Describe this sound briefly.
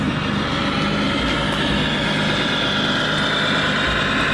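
Radio-controlled scale-model MAN three-axle tipper truck driving slowly over gravel: a steady mechanical hum and whine from its drive.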